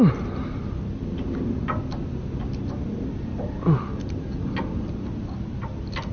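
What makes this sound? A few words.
ratchet wrench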